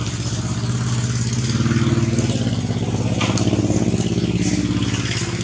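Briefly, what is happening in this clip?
A motor vehicle's engine passing by.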